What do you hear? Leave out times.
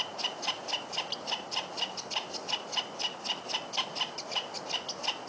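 Squirrel barking.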